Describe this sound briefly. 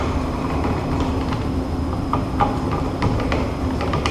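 Hand screwdriver driving the screws into a four-gang wall switch plate: faint scattered clicks and scrapes.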